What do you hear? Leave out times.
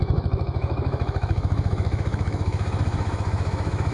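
Power tiller's single-cylinder diesel engine running steadily under load, with a fast, even chugging, as its rotary tiller works dry soil.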